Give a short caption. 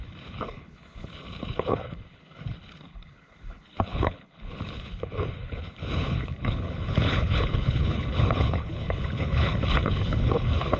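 Kayak paddle strokes splashing in calm sea water, with a low wind rumble on the microphone.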